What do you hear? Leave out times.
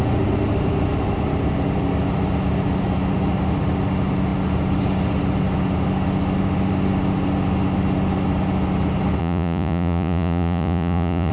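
Diesel engine of a Kobe city bus, model PKG-RA274KAN, heard from on board as it drives.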